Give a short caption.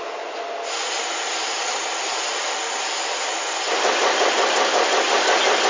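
Banknote printing and sheet-handling machinery running.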